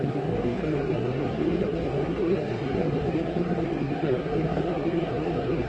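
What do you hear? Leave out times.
A steady low hum with an even hiss, unchanging throughout.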